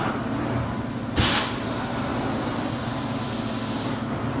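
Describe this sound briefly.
Hot water extraction carpet-cleaning wand worked across carpet in strokes.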